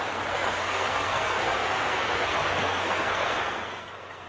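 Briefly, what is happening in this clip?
A rushing noise like ocean surf.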